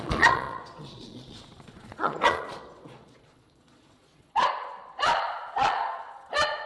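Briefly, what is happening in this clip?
A dog barking: two loud barks.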